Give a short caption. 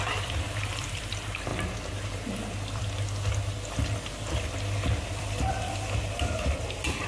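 A puri deep-frying in hot oil in a steel kadai, sizzling steadily, with the metal slotted spoon now and then clicking and scraping against the pan as it presses and turns the puri.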